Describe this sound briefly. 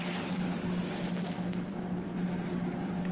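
A steady low hum of room tone.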